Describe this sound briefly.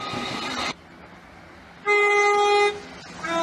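Horns of approaching passenger trains.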